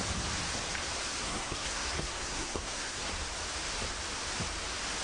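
Steady rush of falling water from a nearby waterfall, with footsteps on loose stones every half second or so.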